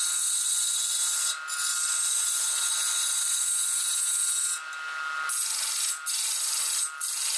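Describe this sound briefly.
Hand chisel scraping a spinning wooden vase blank on a lathe.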